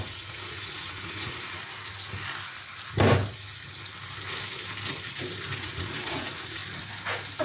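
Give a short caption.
Eggplant slices in tomato sauce sizzling steadily in a stainless steel pan over lowered heat.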